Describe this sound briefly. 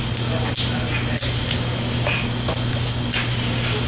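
A handful of light, sharp clicks and taps as small cardstock and foam-tape pieces are handled and pressed down on a cutting mat.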